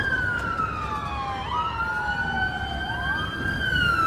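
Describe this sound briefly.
Emergency vehicle siren wailing, rising quickly in pitch, holding.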